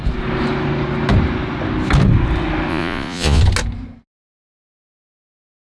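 Knocks and slams of a pickup truck's bed cap and tailgate being shut, the loudest slam about three seconds in, over a steady low hum. The sound then cuts off to dead silence a little after three and a half seconds in.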